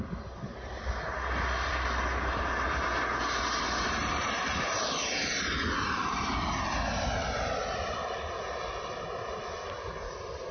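KingTech K-180 jet turbine of a model Viper Jet at full power on takeoff and climb-out: a loud jet rush that builds, peaks as the jet passes about four and a half seconds in, and then fades with a downward sweep in pitch as it climbs away.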